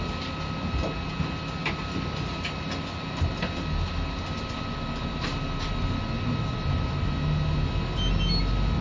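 Cabin sound of a Hino diesel route bus under way: the engine rumble builds from about a third of the way in and is loudest near the end, as the bus pulls harder. A thin steady high tone runs throughout, and the cabin gives a few sharp rattles and knocks.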